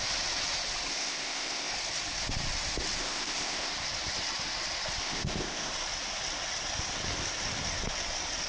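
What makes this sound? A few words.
stream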